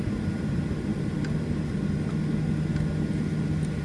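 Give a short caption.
Cabin noise of a Boeing 737-800 taxiing, heard from inside over the wing: a steady rumble from its CFM56-7B engines at taxi power.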